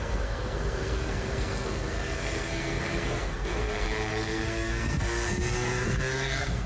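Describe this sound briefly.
A motor vehicle engine running and passing.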